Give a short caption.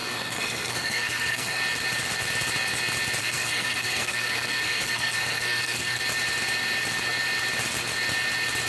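Steady electrical hum with a thin high whine and hiss from a running homemade Tesla coil and ultrasonic-transducer test rig.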